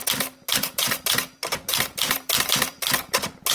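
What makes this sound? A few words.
typewriter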